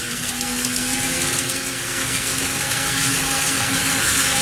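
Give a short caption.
N-scale KATO E233 series 3000 model train running on plastic layout track: a steady motor hum with fine, rapid clicking of wheels on the rails.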